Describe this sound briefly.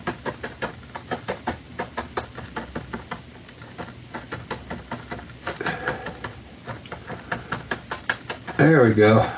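Paintbrush dabbing on a stretched canvas.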